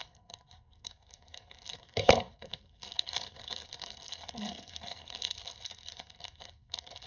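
Crinkling of a clear plastic bag and a foil Pokémon booster-pack wrapper being cut with scissors and handled, with a few light snips early on and one loud sharp crackle about two seconds in, then steady dense crinkling.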